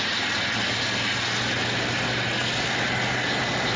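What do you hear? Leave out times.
Rolls-Royce Trent 700 turbofans of an Airbus A330-200 running at taxi power as the airliner taxis close by.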